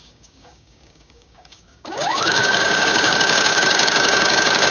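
Brother electric sewing machine starting up about two seconds in. Its motor whine rises quickly to a steady high pitch, and the needle chatters rapidly as it runs fast, stitching hair wefts. Before it starts there are only a few faint handling clicks.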